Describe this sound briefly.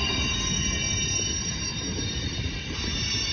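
Freight cars of a long mixed freight train rolling past, with a steady rumble of wheels on rail.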